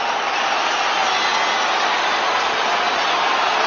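Arena crowd cheering steadily through a hockey fight, an even wash of many voices with no single call standing out.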